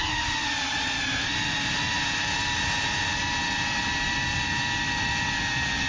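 FPV quadcopter's motors and propellers whining steadily, the pitch dipping and rising slightly with throttle changes, over a low rushing rumble.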